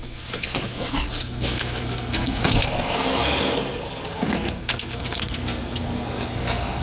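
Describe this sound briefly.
Sliding patio door and screen door being opened and passed through: rattling with many sharp clicks and knocks throughout.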